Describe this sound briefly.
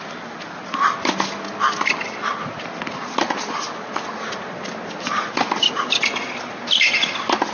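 Tennis balls being struck with rackets in a practice rally.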